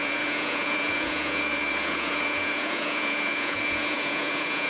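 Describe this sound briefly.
Electric hand mixer running steadily, its beaters whipping cold cream in a stainless steel bowl.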